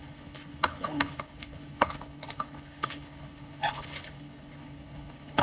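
Chunks of pineapple picked off a ceramic plate by hand and dropped into a pot of hot water: scattered light clicks and taps, with a sharper knock about five seconds in, over a steady low hum.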